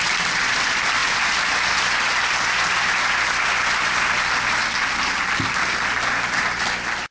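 An audience applauding steadily in a large hall, ending in an abrupt cut to silence about six and a half seconds in.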